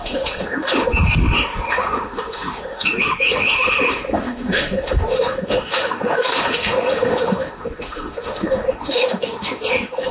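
Close-up wet squelching and sticky clicks of bare fingers mixing white rice with chicken curry on a plate, with chewing and lip smacks.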